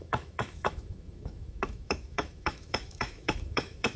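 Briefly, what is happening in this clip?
A hand tool cutting into a wooden stick.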